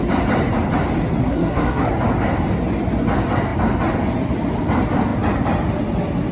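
R188 subway cars of a 7 train arriving along the platform: a steady rumble of steel wheels on rail, with scattered clacks as the wheels pass over rail joints.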